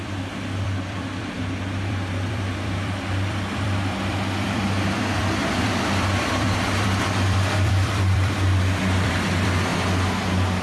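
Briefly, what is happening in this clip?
Pacer diesel railbus running under power.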